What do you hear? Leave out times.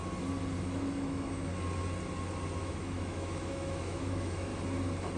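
Heavy diesel engine of mining equipment running steadily with a deep drone.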